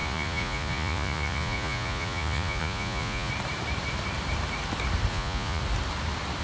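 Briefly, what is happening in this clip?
Steady rain falling onto a flooded pond and the leaves around it, with an occasional single drop ticking close by.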